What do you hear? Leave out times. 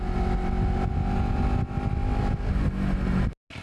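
Kawasaki Ninja 650R parallel-twin engine heard from the bike while riding, pulling with rising revs.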